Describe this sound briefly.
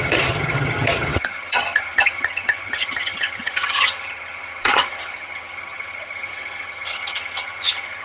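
Close-up eating sounds: crisp dried laver (gim) sheets crackling and crunching as gwamegi is wrapped and chewed, with scattered small clicks and wet squishes.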